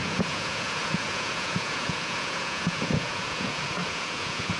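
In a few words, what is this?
river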